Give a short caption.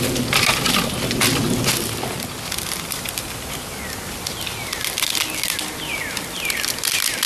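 Dry twigs snapping by hand in a quick run of sharp cracks.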